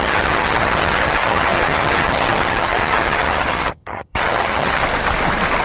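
Audience applauding steadily. The sound cuts out briefly about three and a half seconds in and again near the end.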